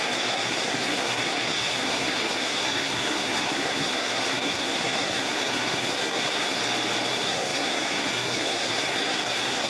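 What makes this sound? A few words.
drill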